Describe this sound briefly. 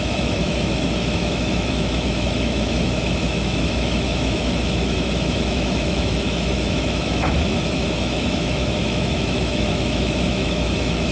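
Steady drone of running shop machinery.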